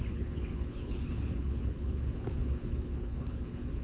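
Steady low wind rumble on the microphone over a faint steady hum, with a faint click halfway through and a sharp crunch near the end as a sulcata tortoise bites into raw pumpkin.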